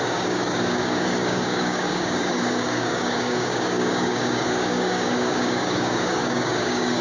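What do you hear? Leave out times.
Steady mechanical hum and hiss, like a running fan or air conditioner.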